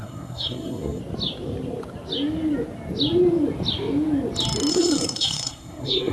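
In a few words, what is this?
pigeon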